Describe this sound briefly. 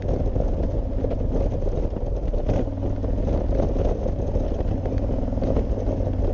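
Honda VTX1300C V-twin cruiser riding along at steady speed: a continuous low engine and exhaust rumble mixed with wind rush on the microphone.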